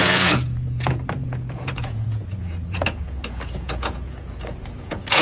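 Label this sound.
cordless ratchet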